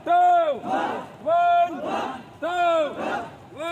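A man shouting a drill count in long, drawn-out calls about once a second, each answered by a group of men shouting back in unison while they exercise.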